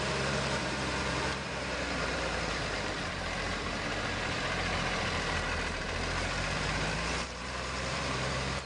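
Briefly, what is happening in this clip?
Diesel engines of a John Deere and a New Holland tractor pulling reversible ploughs through stubble. The engine note is steady but shifts in pitch several times as the load and the distance change, over the rush of wind on the microphone.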